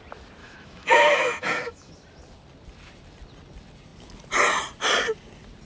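A person's voice making two short breathy sounds, about a second in and again about four and a half seconds in, with quiet room tone between them.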